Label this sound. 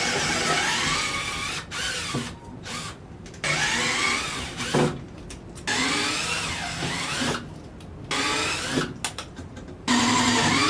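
drill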